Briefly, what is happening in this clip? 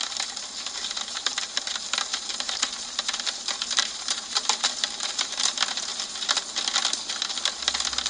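Steady rain on a window pane: a dense patter of drops tapping the glass over a constant hiss.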